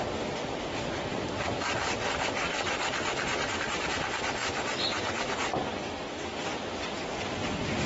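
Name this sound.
rubbing cloth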